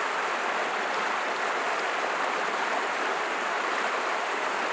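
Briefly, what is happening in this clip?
Shallow rocky stream running over stones: a steady, even rush of water.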